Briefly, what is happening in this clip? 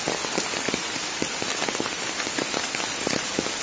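Steady rain falling, with many individual drops tapping close by. A thin, steady high whine sits behind it.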